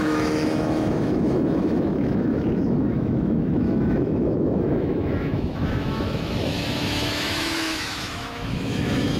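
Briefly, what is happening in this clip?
A pack of racing motorcycles accelerating away together, many engines revving at once. Their overlapping pitches climb again and again as the bikes shift up, and later settle into a steadier engine note.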